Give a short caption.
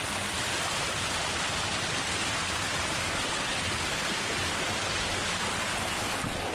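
Steady rushing of flowing stream water.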